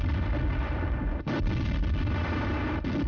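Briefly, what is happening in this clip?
Battle sound on a wartime newsreel soundtrack: a dense, continuous din of explosions and shots.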